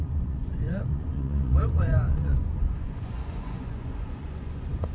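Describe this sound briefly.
Steady low rumble of a car driving, engine and road noise heard from inside the cabin.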